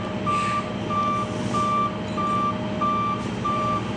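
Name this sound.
backup alarm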